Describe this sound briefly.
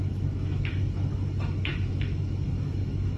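Snooker balls clicking.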